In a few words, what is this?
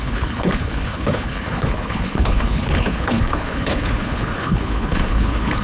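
footsteps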